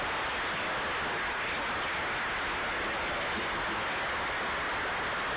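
Loud, steady audience applause.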